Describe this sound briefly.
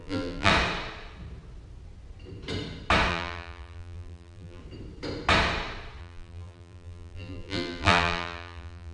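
Steel winding bars clanking in the winding cone of a garage door torsion spring as it is wound a quarter turn at a time.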